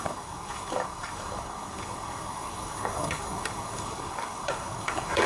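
Soft scattered taps and clicks of vegetables and a plate edge against a cooking pot as green beans and leaves are slid into simmering water, over a low steady background. A cluster of louder knocks comes near the end.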